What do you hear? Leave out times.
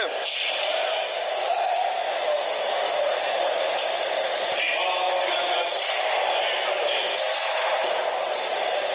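Indistinct crowd chatter and general arena noise around a small combat-robot fight, with scattered sharp knocks throughout.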